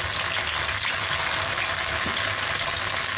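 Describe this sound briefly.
Marinated chicken pieces deep-frying in hot oil in a pan.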